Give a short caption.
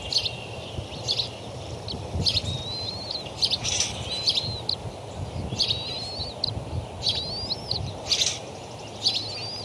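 Birds calling and chirping outdoors: many short chirps and quick rising-and-falling whistled notes, scattered irregularly over a steady background rush.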